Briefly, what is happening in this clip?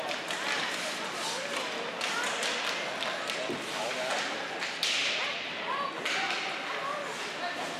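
Ice hockey play in an indoor rink: repeated knocks and thuds of puck, sticks and players against the boards, over a continuous wash of skates and crowd noise.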